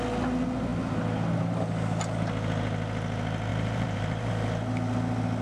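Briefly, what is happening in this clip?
Komatsu PC75UU-2 compact excavator's four-cylinder diesel engine running steadily while the boom, arm and bucket are worked.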